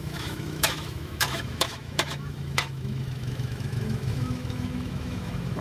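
Metal spatula clinking and scraping against a large iron frying pan while bean sprouts and noodles are stir-fried, five sharp clinks in the first half. A steady low engine-like hum runs underneath.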